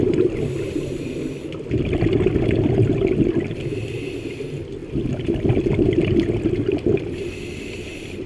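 Scuba diver breathing through a regulator, heard underwater: the hiss of each inhale alternates with a longer, louder rush of exhaled bubbles, in a slow steady rhythm of about one breath every three and a half seconds.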